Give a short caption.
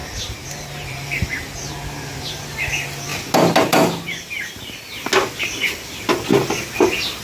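Scattered metal knocks and clanks as a power tiller's belt pulley is worked loose and pulled off its gearbox.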